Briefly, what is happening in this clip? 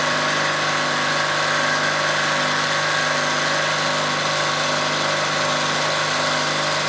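Bulldozer's diesel engine running steadily while it works a boom to lift lumber.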